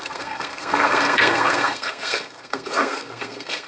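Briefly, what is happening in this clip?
Steel spatula scraping and clinking against a kadai as a thick mixture of grated beetroot in sugar syrup is stirred.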